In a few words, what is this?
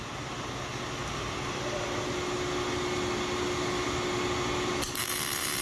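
welding arc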